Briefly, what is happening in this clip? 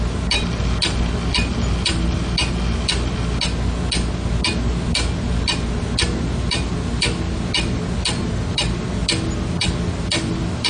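Analog quartz alarm clock ticking: a steady, even run of sharp ticks over a faint low hum.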